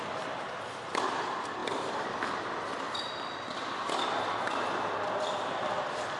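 Tennis balls being hit by rackets and bouncing on an indoor hard court: several sharp pops, a second or more apart, that echo in the large hall over a steady background hiss.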